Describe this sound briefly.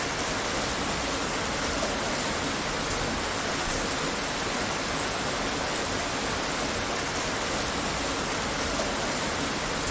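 Steady rain falling, an even hiss of many drops with small irregular swells.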